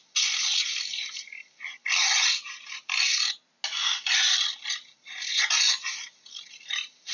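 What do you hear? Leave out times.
Jaguar giving its sawing call.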